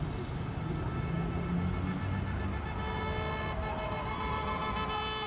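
Street traffic rumbling past, then from about halfway through a car horn sounds in one long, steady honk, given in answer to demonstrators' "Honk for rights" signs.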